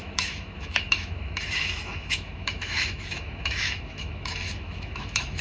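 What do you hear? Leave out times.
Oil paint being mixed on a palette: irregular soft scrapes and faint clicks as white is worked into a flesh tone to lighten it, over a low steady hum.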